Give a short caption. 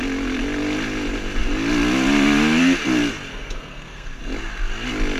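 Dirt bike engine running under changing throttle, its note rising and falling continuously.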